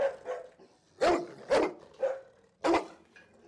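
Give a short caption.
Several bullmastiffs barking loudly and repeatedly, in single barks and quick runs of barks with short pauses between.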